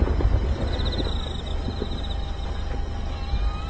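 Tail of a firework shell burst echoing away, with a few faint crackles in the first second or so. Insects chirp in short repeated trills throughout.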